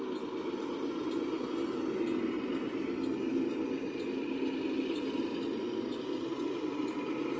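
Radio-controlled model semi-truck, a Mercedes-Benz tractor unit pulling a trailer chassis, running with a steady engine-like drone as it drives across the floor.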